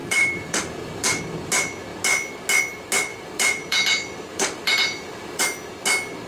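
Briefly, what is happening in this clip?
Hand hammer forging a red-hot railroad spike on a Peddinghaus anvil.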